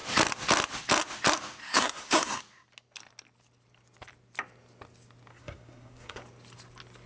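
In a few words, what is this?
impact wrench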